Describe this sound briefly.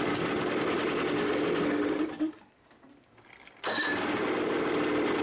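1988 Evinrude 55 hp commercial two-stroke outboard engine running steadily.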